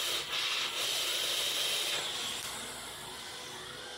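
Drag on the Wismec JayBo Machina mechanical mod's rebuildable dripping atomizer: faint hissing of air drawn through the atomizer in two short pulls, then a longer pull of about a second, fading after about two seconds.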